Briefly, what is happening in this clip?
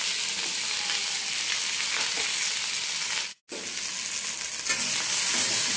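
Chopped okra sizzling in hot oil in an iron kadhai, a steady frying hiss, stirred now and then with a steel spatula.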